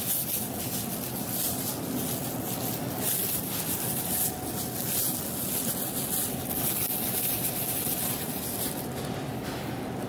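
A steady low rumbling noise, with scattered light clicks and rustles.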